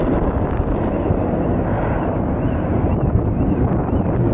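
The F-16 Fighting Falcon's single jet engine gives a steady, loud, rumbling roar during its display flight. A faint high whine rises and falls over and over on top of it, about two to three times a second.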